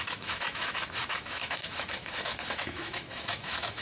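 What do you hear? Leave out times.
Scissors cutting through a sheet of paper.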